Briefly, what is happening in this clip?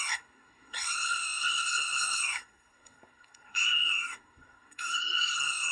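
Kitten mewing: four long, high, steady calls with short pauses between them, the third one shorter and wavering.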